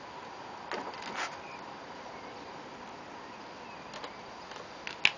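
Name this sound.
radio transmitter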